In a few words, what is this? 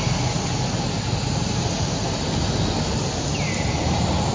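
ambience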